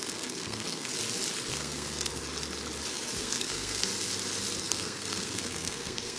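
Sliced onions, green chillies, garlic and ginger sizzling in hot groundnut oil in a steel kadai: a steady frying hiss as the onions sauté.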